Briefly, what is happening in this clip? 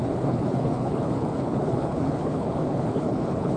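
Steady low rumble of the Shin Nihonkai ferry Hamanasu's engines mixed with the rush of water churned white by its propellers alongside the quay as the ship gets under way.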